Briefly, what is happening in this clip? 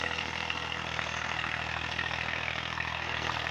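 Massey Ferguson 240 tractor's three-cylinder diesel engine running steadily under load as it drags an implement through flooded paddy mud. It grows steadily louder as the tractor draws closer.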